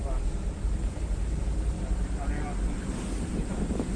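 Steady low rumble of a car driving, heard from inside the cabin, with faint voices around the middle.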